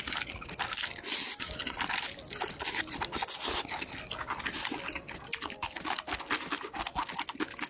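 Slurping of instant noodles, then slurping sauce from a bowl, with wet chewing in between: a dense run of irregular wet smacks and sucking noises.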